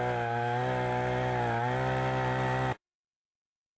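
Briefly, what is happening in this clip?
Takyo TK-2P earth auger's 49 cc two-stroke engine running at a lower speed.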